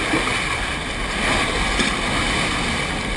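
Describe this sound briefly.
Sea water sloshing and washing against a rock face around a kayak, with a few light knocks.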